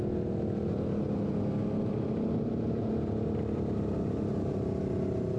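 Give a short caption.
Sport motorcycle's engine heard from the rider's seat at low road speed.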